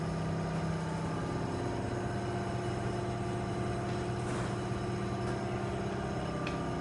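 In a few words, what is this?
industrial machine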